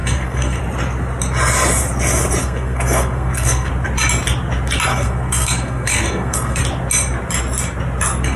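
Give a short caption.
Metal chopsticks clinking and scraping against a small glass bowl of dipping sauce, in many short clicks.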